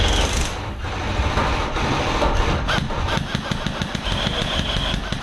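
Airsoft electric guns firing full-auto bursts: a high-pitched gearbox whine at the start and again near the end, and rapid sharp clicks of shots from about halfway through.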